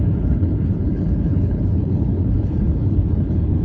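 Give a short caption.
Jet airliner heard from inside the cabin during the landing roll on the runway: a steady, loud, low rumble of engines and wheels.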